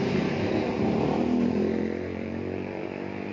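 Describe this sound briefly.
Coach bus engine running as the bus moves slowly off.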